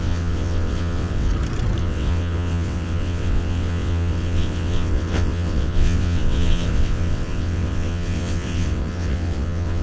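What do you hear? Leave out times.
Steady low rumble from riding a bicycle along a smooth path, a mix of wind on the microphone and rolling tyre noise, with a few faint clicks and rattles.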